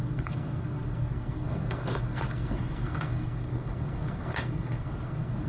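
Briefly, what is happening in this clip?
Cardboard trading-card hobby box being handled and opened with gloved hands: scattered short crackles and taps over a steady low hum.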